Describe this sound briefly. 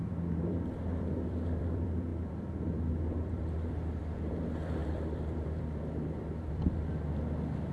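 A low, steady engine drone runs under the wash of sea waves and gusts of wind on the microphone.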